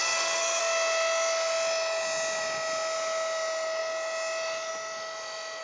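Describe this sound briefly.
E-flite Blade SR electric RC helicopter in flight, its motor and rotor giving a steady high-pitched whine at a constant pitch.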